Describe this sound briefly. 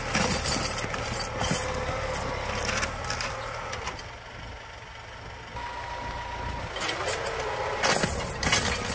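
Farm tractor's diesel engine running under load while pulling a mounted disc plough through dry ground, its pitch dipping and rising with the load. Repeated cracks and knocks come from the plough discs cutting through soil and roots.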